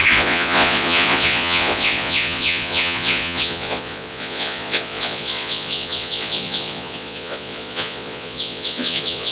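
Forest background in which rapid series of high-pitched chirps, about five a second, come in several bouts. A brief loud high squeal sounds right at the start.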